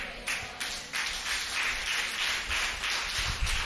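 People clapping in a steady rhythm, about three claps a second.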